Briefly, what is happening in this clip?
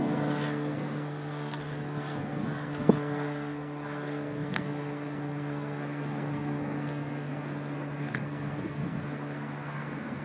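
A steady engine or machine hum holding one constant pitch.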